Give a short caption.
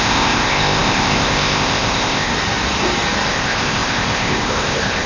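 A steady, even hiss with a faint high-pitched hum running under it, unchanging throughout.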